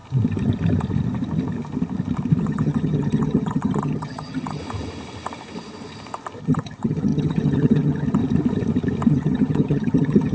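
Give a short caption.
A scuba diver breathing through a regulator, heard underwater.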